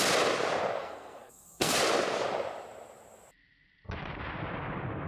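Two shots from a Magnum Research Desert Eagle pistol chambered in .429 DE, about a second and a half apart, each ringing out afterwards. About four seconds in, a steady low rumble starts and keeps going.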